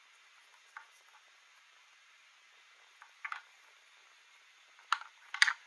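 Carved wooden toy wheels being set down and moved on a wooden tabletop: a few light wooden clicks and knocks, the loudest pair close together near the end, over a faint steady hiss.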